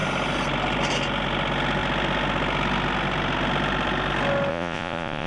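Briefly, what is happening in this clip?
Compact tractor's engine running steadily as it drives through brush, heard close up from the operator's seat.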